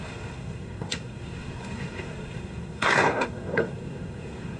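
Small metal clinks: a hex key and small screws clicking and clattering against the CNC machine's rail parts as the screws are taken out. A few light clicks, then a louder short clatter about three seconds in.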